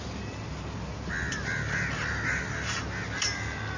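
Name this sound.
crow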